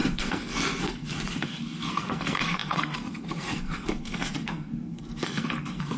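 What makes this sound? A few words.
paper wrapping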